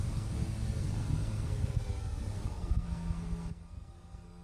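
Twin brushless electric motors and propellers of an RC glider running in flight, heard up close with wind rushing over the microphone: a steady whine that dips in pitch briefly about two and a half seconds in. Near the end the sound drops suddenly to a quieter, steady low drone.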